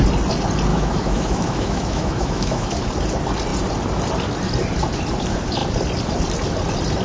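Tortoise eating lettuce: faint, irregular crunching clicks as it bites and chews the leaf, over a steady background hiss and low rumble.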